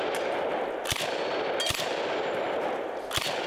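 DDI LA-K12 Puma semi-automatic 12-gauge bullpup shotgun fired four times in quick, uneven succession, the action cycling each round without a hitch, with steel targets clanging from the hits.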